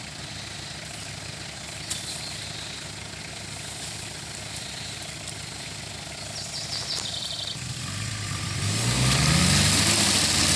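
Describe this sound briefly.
Off-road vehicle's engine idling steadily.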